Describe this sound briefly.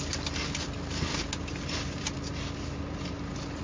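Steady hum inside a car's cabin with one constant low tone.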